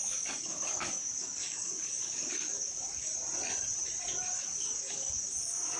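A faint, steady, high-pitched chorus of insects in tropical forest, one unbroken shrill tone, with a few faint ticks.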